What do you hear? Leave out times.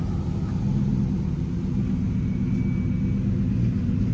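Lamborghini supercar engines.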